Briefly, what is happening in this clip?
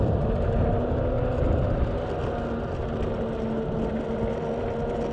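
Single belt-drive motor of a Mototec 600W electric skateboard whining under way.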